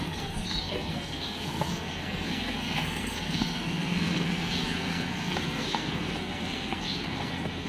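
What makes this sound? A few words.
motor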